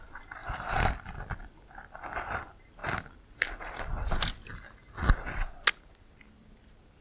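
Irregular crunching, rustling handling noise with three sharp clicks in the middle of the stretch, from a fishing rod and reel being worked as a small lure is cast and retrieved.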